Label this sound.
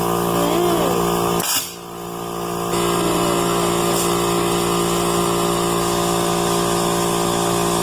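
air cannon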